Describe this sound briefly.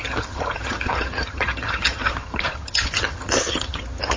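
Close-up mouth sounds of eating wide flat noodles in sauce with shredded cucumber: wet slurping, chewing and light crunching, with many small clicks.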